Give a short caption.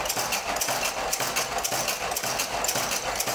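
Flywheel-driven mechanical power press running continuously, its ram knocking in a fast, even rhythm over the steady hum of its drive.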